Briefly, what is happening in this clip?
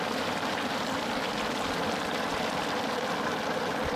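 Large pot of broth boiling hard over an open fire: a steady, dense hiss.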